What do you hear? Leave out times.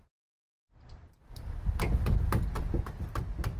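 Metal hand tools clinking and clicking against the front brake caliper and its bolts during brake work on a car.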